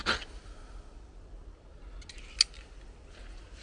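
Knife blade cutting into a wooden stick while carving a hook notch: two quick cuts at the start, then a few light clicks and one sharp click about two and a half seconds in.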